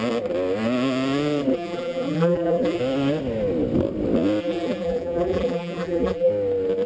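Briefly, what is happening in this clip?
Off-road dirt bike engine revving up and down continuously as the rider works the throttle and gears.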